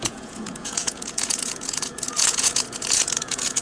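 Clear plastic wrapper being torn open and crumpled by hand: an irregular crackling rustle with a few sharper crackles in the second half.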